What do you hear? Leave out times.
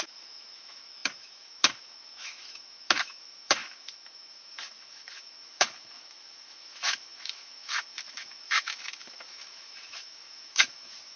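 A large knife chopping into the husk of a young green coconut on a wooden board.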